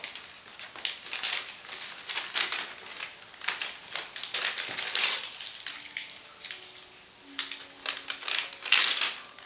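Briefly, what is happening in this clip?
Christmas wrapping and tissue paper crinkling and rustling as a kitten pounces on it and tramples it, with many sharp clicks and taps throughout.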